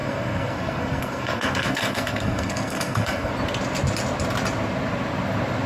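Steady hum of a room fan, with a few short runs of light clicking and tapping about one and a half seconds in, briefly again a second and a half later, and near the end.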